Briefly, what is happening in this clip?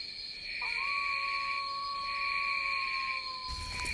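Night ambience of crickets chirring steadily.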